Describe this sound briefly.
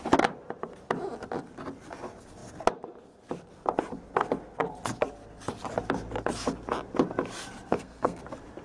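Irregular light clicks, knocks and rubbing of fingers on plastic as a new trunk release switch is pressed and seated into the BMW E60 trunk lid handle.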